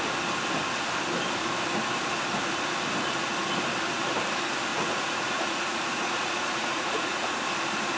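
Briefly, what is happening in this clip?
Steady running noise of a diesel train, wheels on rail, heard from inside the carriage.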